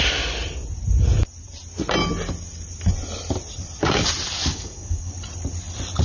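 Low rumble of handling noise for about a second and a half, then a few scattered soft knocks and thumps on the RV roof as hands and tools are set in place.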